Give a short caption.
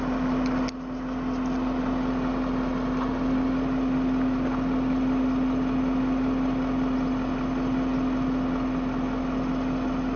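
An engine running steadily at a constant speed, with a strong steady hum over an even low rumble.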